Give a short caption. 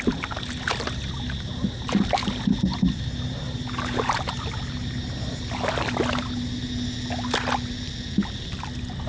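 Hands and legs working in shallow muddy paddy water: irregular splashes, sloshes and wet slaps of mud and water.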